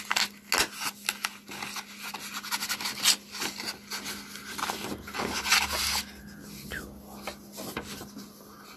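Paper coin wrapper being peeled open by hand: stiff kraft paper crinkling and rustling in short scratchy crackles. The crackles are loudest in the first few seconds and grow sparse toward the end.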